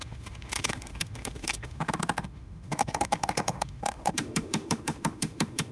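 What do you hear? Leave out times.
Ball-peen hammer striking steel wire laid on a wooden stump to straighten it.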